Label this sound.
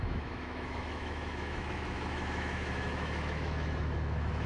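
truck engine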